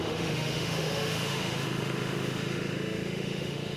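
Yerf Dog off-road go-kart's single-cylinder Tecumseh engine running flat out at a steady pitch, held back by its governor as the kart drives off.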